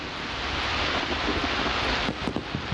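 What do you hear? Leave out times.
Aerial fireworks display.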